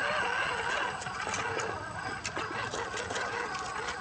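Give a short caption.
Scale RC rock crawler (Vaterra Ascender-based Jeep JK) climbing rock: its electric motor and gears whine, the pitch wavering up and down with the throttle. Scattered clicks and scrapes come from the tyres on the rock.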